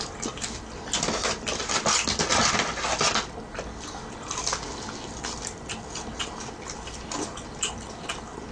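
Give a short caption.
Crisp fried chicken (Bburinkle) being bitten and chewed close to the microphone: scattered crunches and wet mouth clicks.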